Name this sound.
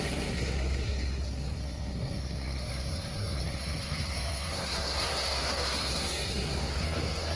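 tractor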